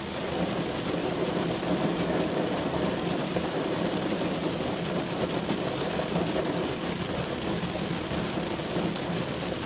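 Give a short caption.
Rain falling on a car's windscreen and roof, heard from inside the moving car, over a steady hum of engine and road noise.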